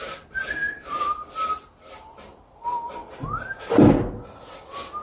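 A man whistling a slow tune while brushing stain onto a wooden deck, the brush rasping in short repeated strokes that pause in the middle. About four seconds in there is a single sharp knock, the loudest sound.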